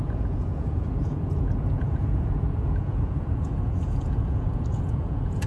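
Steady low rumble of road and engine noise inside the cabin of a vehicle moving at highway speed.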